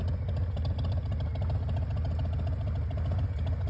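Harley-Davidson Milwaukee-Eight 114 V-twin idling steadily through Vance & Hines exhaust pipes, a fast even low pulsing with no revving.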